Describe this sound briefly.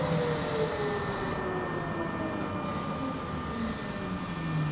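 Tram running on rails with a steady rumble.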